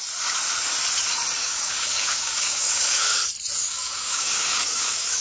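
Pressure washer spraying water onto a plastic dashboard vent assembly: a loud, steady hiss of spray that starts a moment in and breaks off once, briefly, a little past the middle.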